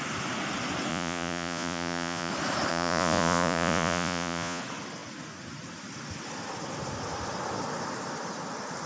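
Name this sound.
ocean waves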